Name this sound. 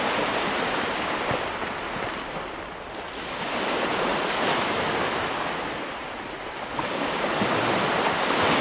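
ocean waves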